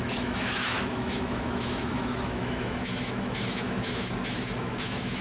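Aerosol can of flexible vinyl and fabric coating sprayed in short hissing bursts, roughly one or two a second, laying down light coats so the paint doesn't run.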